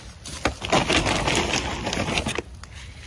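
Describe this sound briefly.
A long-handled garden hoe chopping into soil to dig a planting hole.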